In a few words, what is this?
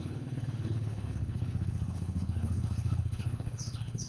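motorcycle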